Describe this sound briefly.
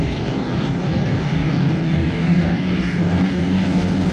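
Several 150 cc racing kart engines running hard as the karts race round a dirt track, a steady buzzing drone with the pitch rising and falling as they accelerate out of corners and pass by.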